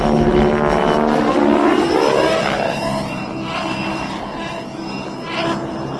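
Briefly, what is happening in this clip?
Radio-controlled aerobatic helicopter flying overhead.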